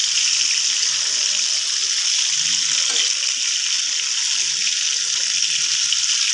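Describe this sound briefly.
Prawn masala fry sizzling steadily in a nonstick wok, with a steel ladle stirring through the sauce.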